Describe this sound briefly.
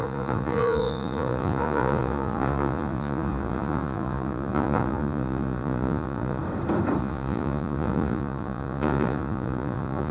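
Meitetsu 3500 series electric train running at speed, heard from inside the car: a steady rumble with repeated clatter of the wheels over rail joints as it crosses a steel truss river bridge.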